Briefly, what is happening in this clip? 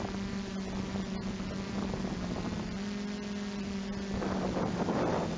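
DJI F550 hexacopter's electric motors and propellers buzzing steadily, heard from a GoPro on the frame.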